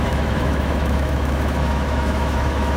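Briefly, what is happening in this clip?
1975 Land Rover Series III 109's 2.25-litre three-bearing diesel engine and drivetrain heard from inside the cab while driving.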